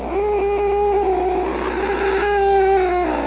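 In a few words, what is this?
cat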